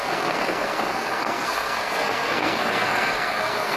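Steady rushing harbour background noise, with one sharp click about one and a half seconds in.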